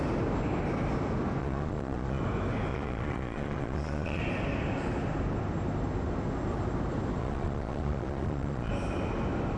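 A Moscow Metro train running through the station: a steady low rumble carried through the vaulted hall, with faint higher whines that come and go.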